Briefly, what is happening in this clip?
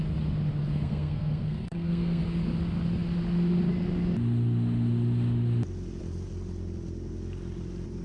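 Yamaha WaveRunner personal watercraft engine running steadily at speed, its pitch jumping to a new steady note several times as short clips are spliced together.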